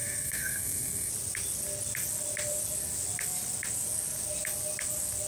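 Key-press clicks from a tablet's on-screen keyboard as text is typed: about nine short, soft ticks at uneven spacing over a faint steady hiss.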